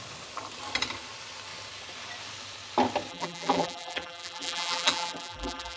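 Kidney and black beans tipped into a pan of sizzling capsicum and spices, then stirred in with a wooden spoon: a steady light sizzle with scattered scrapes and knocks of the spoon against the pan.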